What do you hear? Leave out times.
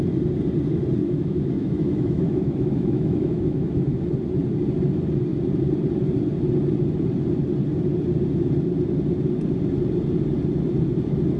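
Steady drone of a Boeing 757-200's engines and airflow heard inside the passenger cabin, a low, even rumble that does not change.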